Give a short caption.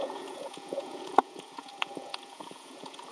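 Underwater water sound heard through a submerged camera: gurgling and sloshing, with scattered sharp clicks and crackles.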